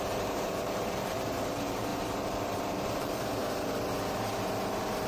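A large engine running at a steady speed, a constant drone that does not change.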